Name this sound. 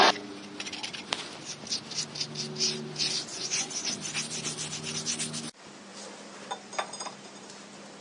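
brush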